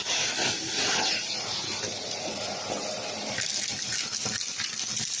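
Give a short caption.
Shark vacuum cleaner running with a steady suction hiss through its bare wand.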